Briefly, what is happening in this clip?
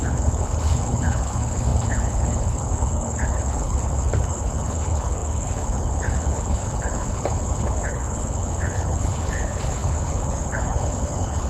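Forest ambience: a steady high-pitched insect drone.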